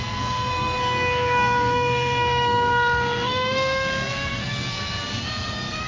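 Motor and propeller of a small foam RC plane in flight, giving a steady whine that sags slowly in pitch and then rises from about three seconds in as the plane speeds up or comes nearer.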